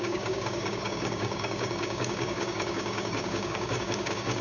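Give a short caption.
Singer Tradition electric sewing machine stitching a straight seam at a steady speed: a rapid, even clatter of the needle over the motor's hum.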